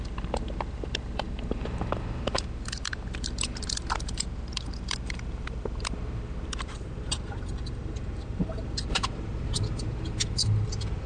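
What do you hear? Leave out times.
Scattered small metallic clicks and clinks of parts and tools being handled while working on an air-cooled VW engine on a stand.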